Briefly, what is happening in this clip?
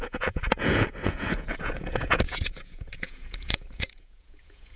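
Handling noise on the camera itself: scraping, rubbing and many sharp clicks as it is moved and tilted.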